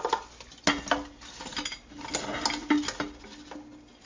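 Knocks and clatter as cooked chicken wings are tipped out of an air fryer's nonstick basket and tumble onto a ceramic plate.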